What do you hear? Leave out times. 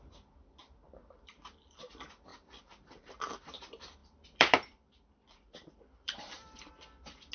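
Close-miked mouth sounds of a man eating jajangmyeon: chewing and lip-smacking as many small sharp clicks. A few louder knocks stand out.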